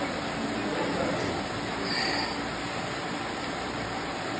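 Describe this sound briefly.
Steady, loud rushing background noise with a faint low hum under it, unchanging throughout.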